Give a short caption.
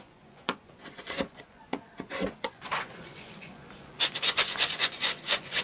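Half-round wood-carving gouge pushed by hand through wood, making short scraping cuts here and there.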